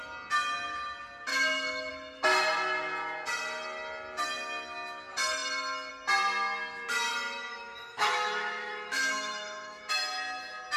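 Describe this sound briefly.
Church bells of a 13-bell ring in E-flat major rung in the Veronese concert style, nine of the largest bells struck in turn by a team of ringers.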